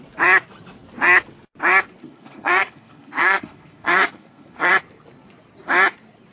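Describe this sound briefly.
A duck quacking.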